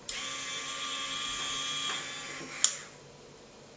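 Small electric winch motor of an RC scale tow truck running with a steady high-pitched whine as it winds in the boom chain, then stopping with a sharp click after about two and a half seconds.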